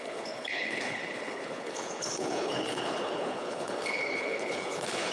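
Handballs bouncing and slapping on a wooden sports-hall floor, a few sharp knocks, with several short high squeaks of players' sports shoes on the floor.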